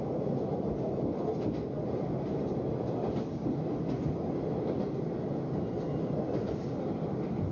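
Moka Railway diesel railcar running along the line, heard from inside the carriage: a steady low rumble of engine and wheels on the rails, with a few faint clicks over rail joints.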